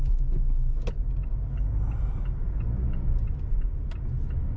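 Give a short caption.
Car driving, heard from inside the cabin: a steady low engine and road rumble.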